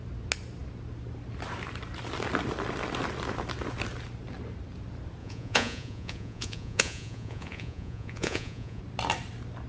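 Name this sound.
plastic bag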